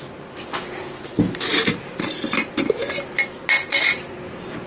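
Glass jar handled on a workbench and its screw-on lid unscrewed and lifted off: a run of clinks and short scrapes of glass and lid between about one and a half and four seconds in.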